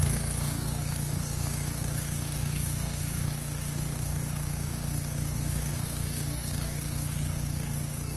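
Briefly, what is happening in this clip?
Pressure washer running steadily: a constant engine drone under the hiss of the water jet blasting grime off concrete.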